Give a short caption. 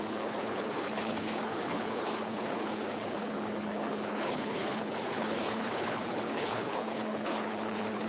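Onboard sound of a GWS Slow Stick RC plane in flight: its electric motor whines and the propeller buzzes over wind rush on the camera's microphone.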